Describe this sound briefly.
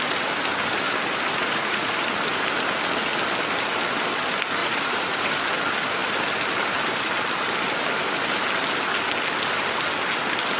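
Heavy rain falling steadily on broad leaves and wet ground: a dense, even hiss of drops that doesn't let up.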